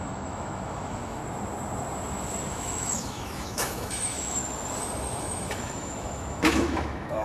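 A brushed-motor RC buggy converted into a ground effect vehicle speeds past on asphalt: a high, thin electric whine over tyre and wind noise. The whine shifts in pitch about three seconds in as the vehicle passes close by, and it ends with a sharp knock near the end.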